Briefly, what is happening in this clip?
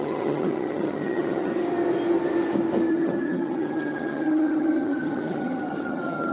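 Tokyu 8500 series electric train heard from inside the carriage as it brakes into a station: several motor whines fall slowly in pitch over a rumble of wheels on the rails.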